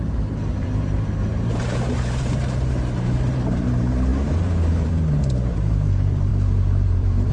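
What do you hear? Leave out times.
Sherp all-terrain vehicle's diesel engine running steadily as it crosses a waterlogged bog.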